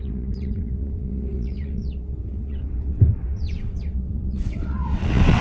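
Small birds chirping in short, quick falling notes over a low steady rumble, with a single dull thump about halfway. Near the end an aircraft's engines swell in with a loud rushing noise that keeps building.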